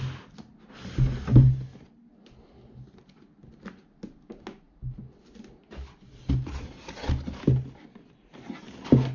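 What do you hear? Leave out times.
Corrugated cardboard shipping box being handled and opened: irregular scraping and rustling of cardboard, with sharp knocks and thumps now and then.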